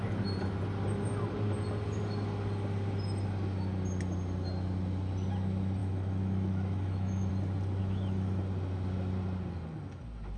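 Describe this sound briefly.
Caterpillar D6R XL bulldozer's diesel engine running steadily as the machine works.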